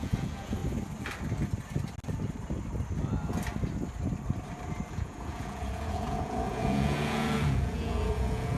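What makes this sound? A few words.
outboard motor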